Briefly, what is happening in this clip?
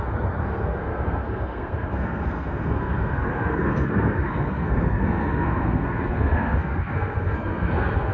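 Jet airliner passing low on final approach with its landing gear down.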